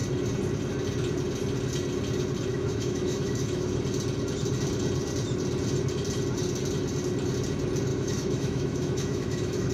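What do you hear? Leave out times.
Steady interior rumble of an ER9M electric multiple unit's passenger car.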